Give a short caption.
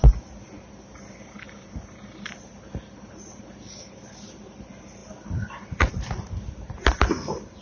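Handling noise on a handheld phone's microphone.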